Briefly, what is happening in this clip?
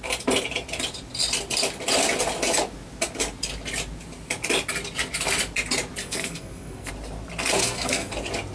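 Small hard objects clinking and clattering in irregular bursts: die-cast toy cars being rummaged through and gathered.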